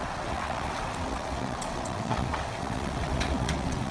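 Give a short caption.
Steady low rumble of road traffic on a city street, with a few faint clicks.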